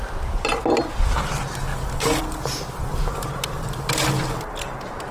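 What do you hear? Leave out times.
Wooden planks knocking against the rim of a clay tandoor and dropping onto its burning charcoal.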